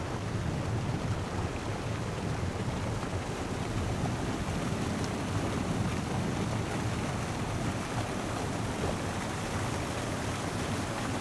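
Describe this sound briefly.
Fast-flowing water pouring and foaming over rocks: a steady, even rushing sound.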